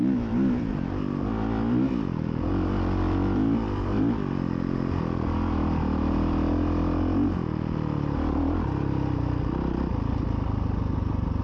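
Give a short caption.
Dirt bike engine heard from on the bike as it is ridden over rough grass, the revs rising and falling again and again with the throttle.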